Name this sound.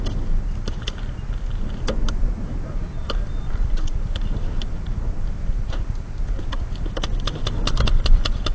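paintball marker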